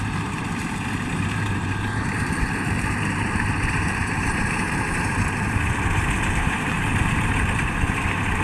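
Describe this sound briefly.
Combine harvester's engine running steadily as it cuts rice, a continuous mechanical hum.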